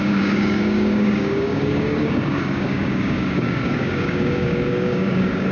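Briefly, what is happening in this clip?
Several motorcycle engines running together on a moving ride, their pitch rising and falling again and again as the riders open and close the throttle through the bends, over steady wind rush.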